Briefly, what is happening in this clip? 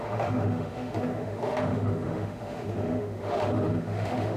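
Hand-held frame drum's head being rubbed with the tip of its beater, giving a continuous resonant rumbling scrape that swells and fades unevenly.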